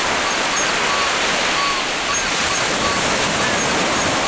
Ocean Waves Loop - Day
Recorded with Zoom H5 at night in Maine, USA. Same as my "Ocean Waves Loop - Night" sound but overdubbed squeaky toy sounds to imitate seagulls in the day.
ocean, field-recording, day, waves, sea, beach